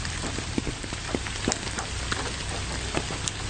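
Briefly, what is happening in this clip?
Steady rain falling, a continuous hiss with many separate drops ticking at irregular moments.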